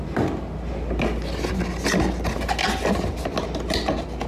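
Handling noise of a selfie-stick tripod and its clear plastic packaging: irregular sharp plastic clicks and knocks, about five of them, over light rustling.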